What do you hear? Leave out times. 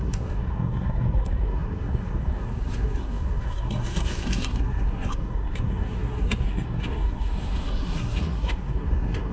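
Close-up biting into and chewing a bacon cheeseburger.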